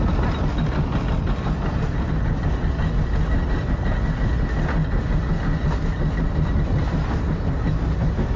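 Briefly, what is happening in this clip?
The 150 Case steam traction engine working under heavy load pulling a 36-bottom plow: a steady rhythmic beat of steam exhaust over a continuous low rumble.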